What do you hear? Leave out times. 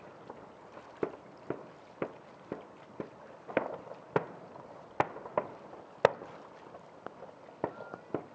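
Distant aerial fireworks shells bursting one after another.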